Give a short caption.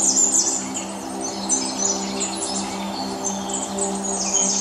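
Small birds chirping and twittering in many quick, downward-sweeping notes, over a soft, steady low hum of held tones.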